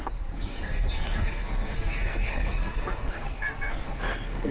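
A wild turkey gobbler gobbling once, a rapid warbling call, with other birds calling around it.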